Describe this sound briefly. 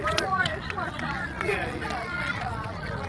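Spectators talking and calling out indistinctly, several voices overlapping.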